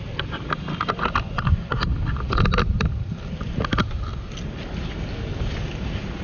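Wind rumbling on the action camera's microphone, with a string of sharp clicks and knocks through the first half, as of the camera being handled.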